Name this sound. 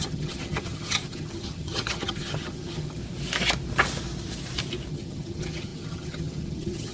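paper pages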